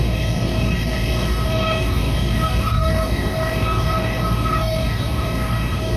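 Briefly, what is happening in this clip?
Steady high whine over a rushing roar from a parked Airbus A330-300 and its equipment at the stand.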